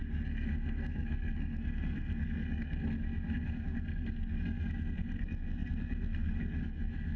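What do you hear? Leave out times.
Yamaha G9 gas golf cart with a big-block engine conversion running steadily under way at cruising speed, a loud, even engine drone with deep rumble.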